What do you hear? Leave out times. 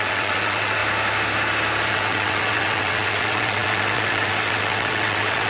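1949 Chevrolet pickup truck's engine idling steadily just after starting, with a steady whine over the running.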